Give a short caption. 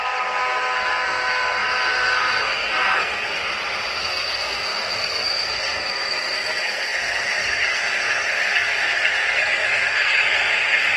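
Sound-equipped model diesel locomotives: a multi-note horn gives a short blast.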